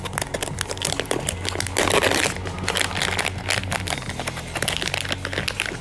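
Clear plastic parts bag crinkling irregularly as it is handled in the hands.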